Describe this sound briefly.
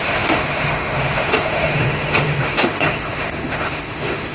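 Wooden spatula knocking and scraping against an aluminium wok as sliced oyster mushrooms are stirred, in irregular sharp clacks.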